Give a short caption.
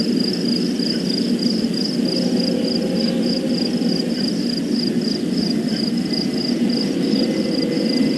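Night insects, crickets or katydids, chirping in a fast, even, high-pitched pulse, over a steady low background rumble.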